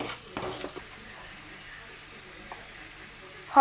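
Onion and ginger-garlic masala sizzling in a stainless steel kadai while a slotted metal spoon stirs it, scraping the pan a few times in the first second. After that it is a steady, quieter sizzle.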